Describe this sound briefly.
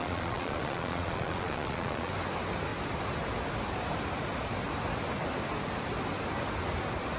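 Kapuzbaşı waterfall's falling water making a steady, even rush of noise.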